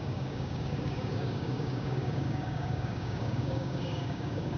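Steady low mechanical hum, like an idling engine, running unbroken at an even level.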